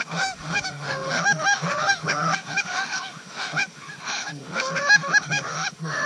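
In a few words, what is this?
goose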